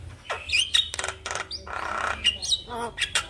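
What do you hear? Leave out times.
Javan myna singing.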